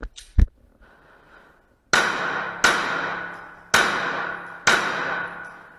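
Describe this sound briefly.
Smith & Wesson M&P 9c 9mm compact pistol fired in rapid shots, echoing hard off concrete walls.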